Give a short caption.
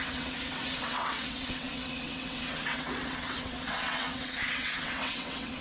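Plasma cutter cutting through sheet metal at a roof pillar: a loud, steady hiss of air with a crackling, sputtering arc.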